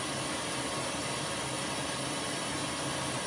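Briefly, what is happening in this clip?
Top-loading washing machine filling its tub with water: a steady rush of incoming water with a constant hum under it, unchanging throughout.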